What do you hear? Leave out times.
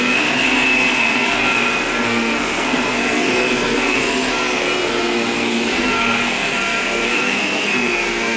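Upright vacuum cleaner running continuously on carpet: a steady motor hum with a high whine that wavers slightly as it is pushed over the pile.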